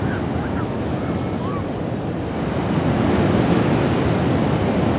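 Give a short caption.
Ocean surf: waves washing in.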